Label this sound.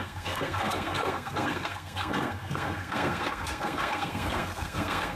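repair work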